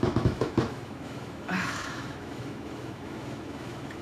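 A rapid run of light taps and clicks in the first second as a clear acrylic stamp block is tapped against an ink pad to ink it. Quiet handling noise follows.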